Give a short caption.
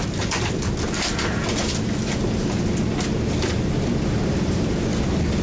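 Steady low drone of an idling boat engine.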